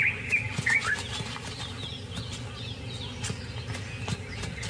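Birds chirping: a run of short, sharp chirps in the first second, then fainter chirps a couple of seconds in, over scattered light clicks and knocks.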